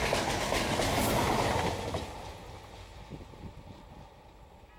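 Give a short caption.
Renfe Class 130 Alvia electric train with Talgo articulated coaches passing close at speed.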